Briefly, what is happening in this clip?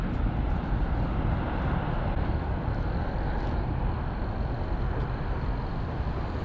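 Airbus A330 airliner's jet engines running steadily as it moves along the runway: an even, low rumble with hiss above it, neither rising nor falling.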